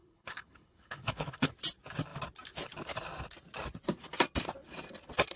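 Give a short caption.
Insulated wire being pulled with water-pump pliers through a wooden stripping block: irregular metallic clicks, clinks and scrapes of the pliers and wire.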